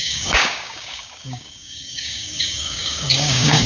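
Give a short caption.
Night insects, crickets among them, trilling steadily, with scattered rustles and knocks as people move through vegetation by a marsh.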